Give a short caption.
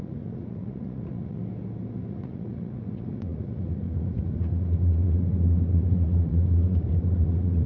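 Jet airliner cabin noise while taxiing: the steady low drone of the engines at idle and the aircraft rolling.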